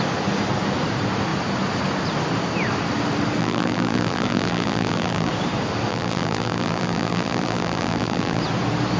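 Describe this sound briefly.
Steady low rumble of road traffic, with a continuous high insect drone and a few short bird chirps scattered through.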